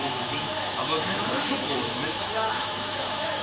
wülfrath, stadtcafe, cafe wülfrath - wuelfrath, stadtcafe, cafe wuelfrath
morgens im frühjahr 07, ausschankbetrieb
stimmengewirr, geschirr
project: :resonanzen - neanderland soundmap nrw: social ambiences/ listen to the people - in & outdoor nearfield recordingss